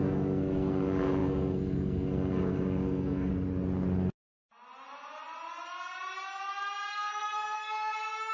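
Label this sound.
air-raid siren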